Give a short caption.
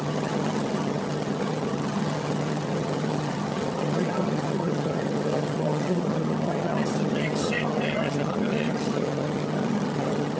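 A boat engine running steadily, a constant low hum with a few unchanging tones.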